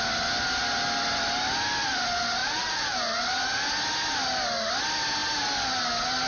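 FPV quadcopter's brushless motors and propellers whining loudly, the pitch wavering up and down with the throttle and dipping about three and four and a half seconds in, over a steady hiss of prop wash.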